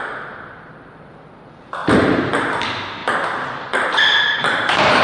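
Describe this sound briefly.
Table tennis rallies.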